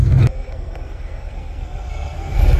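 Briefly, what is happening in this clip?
Pickup truck engines running in deep snow.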